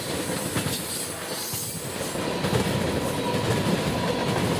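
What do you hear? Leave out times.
Freight cars of a passing train rolling by close at speed: steel wheels rumbling and clattering on the rails, with a faint steady wheel squeal.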